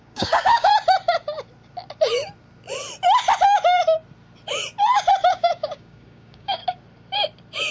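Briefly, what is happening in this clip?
A person laughing hard in several high-pitched bursts of rapid 'ha-ha' pulses, with short breaks between them.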